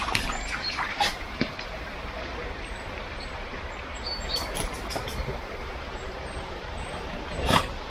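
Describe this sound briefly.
Woodland stream ambience: water trickling faintly under short, high bird chirps.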